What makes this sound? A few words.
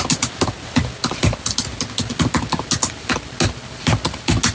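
clicking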